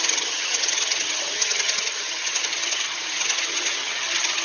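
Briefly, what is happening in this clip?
Model electric trains running on sectional track.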